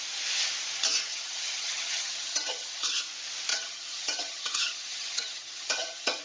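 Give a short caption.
Food sizzling in hot oil in a pan while a utensil stirs it, clicking and scraping against the pan.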